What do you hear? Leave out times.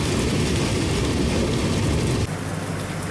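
Heavy monsoon rain heard from a moving train: a dense, steady hiss with a low rumble underneath.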